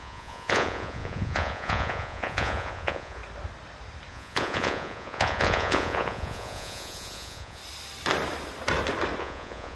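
Fireworks bursting in aerial shells: clusters of sharp bangs and crackling every second or two, with the loudest volleys about a half, four and a half and eight seconds in.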